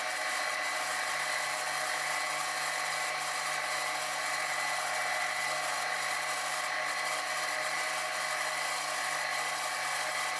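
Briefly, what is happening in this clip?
Pillar drill running steadily, loud, with a constant whine and hum, while drilling holes through thin aluminium sheet.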